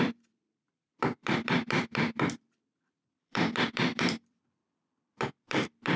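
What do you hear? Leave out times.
A chisel being driven into beech with quick, light blows, in runs of four to six strikes with short pauses between, chopping a recess deeper along a knife line.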